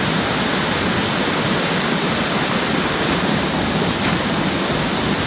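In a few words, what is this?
river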